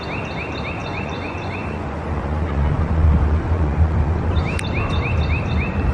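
A songbird singing a quick phrase of about eight identical rising whistled notes, about four a second, then repeating it a few seconds later, over a steady low rumble of wind. A sharp click cuts in during the second phrase.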